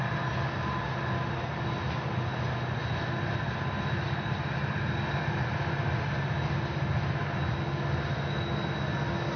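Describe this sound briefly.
Diesel locomotives hauling a loaded coal train upgrade, working hard: a steady low engine drone over the rolling of the coal cars, with a faint thin wheel squeal on the curve.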